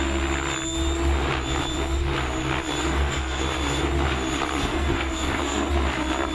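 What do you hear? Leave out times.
Compass Atom 6HV electric RC helicopter with a Kontronik brushless motor, flying overhead: a steady high whine under rotor noise that swoops up and down in pitch as it manoeuvres. Wind buffets the microphone with a low rumble.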